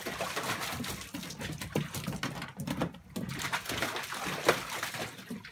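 Water splashing and sloshing in a plastic kiddie pool as two dogs step and paw about in it, a busy run of small splashes with one louder one about four and a half seconds in.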